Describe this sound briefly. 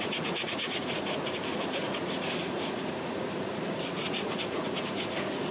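Marker tip rubbing on paper in fast back-and-forth colouring strokes, faint, in two busier spells.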